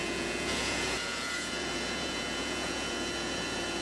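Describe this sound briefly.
Thickness planer running, with dust collection, as a board is fed through.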